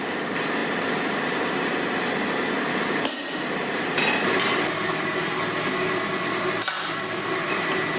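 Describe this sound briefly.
A hand hammer striking an H13 hammer-eye punch held in tongs, driving it into a hot steel block on the anvil.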